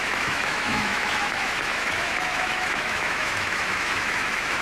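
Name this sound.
audience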